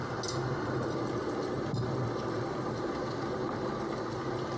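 Steady hiss of rain ambience. Over it come a light click and then a sharper knock about two seconds in, as a glass of water is set down on a wooden coaster on a desk.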